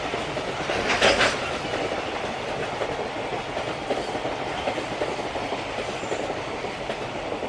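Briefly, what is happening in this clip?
Freight train hauled by a JR Freight EF210 electric locomotive passing with a long string of container wagons.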